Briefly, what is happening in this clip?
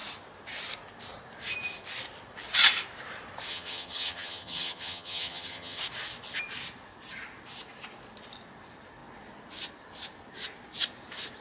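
Dark wood stain being rubbed by hand onto thin pine trim strips.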